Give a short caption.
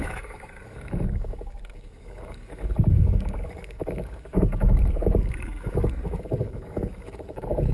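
Muffled water sloshing and knocking against a kayak hull, heard underwater through a sealed camera dive housing.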